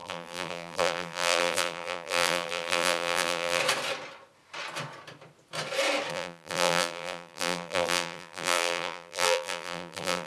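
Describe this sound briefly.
Homemade zip-tie brush on a hand-cranked drum drain snake scraping and rasping inside a dryer vent pipe as the cable is twisted and forced around the pipe's 90-degree bends. The strokes come quick and irregular.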